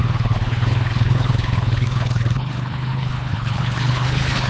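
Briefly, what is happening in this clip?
ATV engine running steadily with an even low pulse as the quad drives along a flooded dirt trail.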